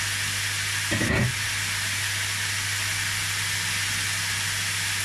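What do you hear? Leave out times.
Diced chicken breast and onion sizzling steadily in a hot non-stick wok, with a steady hiss of steam.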